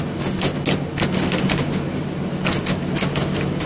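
Rapid light clicks, like small buttons being pressed, in two quick bursts: a run through the first couple of seconds, then a second run about a second later.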